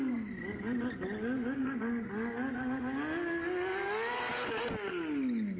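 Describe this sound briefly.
Stunt motorcycle's sport-bike engine revving up and down as it is ridden through tricks.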